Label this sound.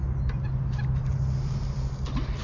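fish splashing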